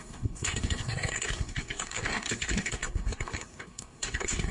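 Medium steel wool scrubbing back and forth over an oiled steel railroad spike, a scratchy rubbing made of many short, irregular strokes, with a brief pause about four seconds in. The spike is being polished as the oil is rubbed in.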